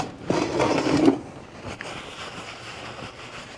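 Hands handling engine parts on a workbench: about a second of rattling and rubbing, then a softer rustle.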